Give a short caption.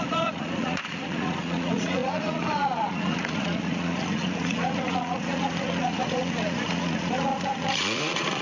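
Portable fire pump engine running steadily.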